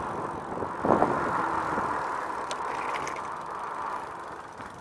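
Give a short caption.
RadRover e-bike's hub motor whining as the bike pulls away and rides across the street.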